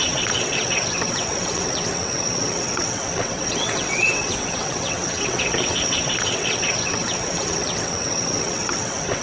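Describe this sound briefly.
Steady high-pitched insect drone.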